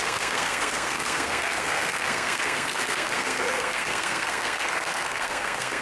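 Audience applauding: dense, steady clapping from a crowd, easing a little near the end.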